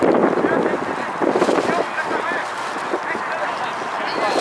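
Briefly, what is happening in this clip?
Indistinct shouts and voices of players and spectators carrying across an outdoor soccer field.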